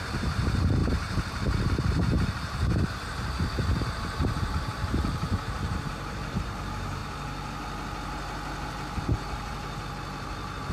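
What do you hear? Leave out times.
A diesel engine idling steadily.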